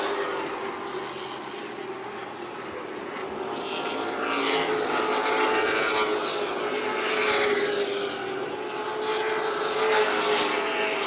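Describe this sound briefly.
Short-track race cars running laps in a pack, their engines swelling loudly several times as cars go by and fading between passes, over a steady engine drone from the cars around the rest of the track.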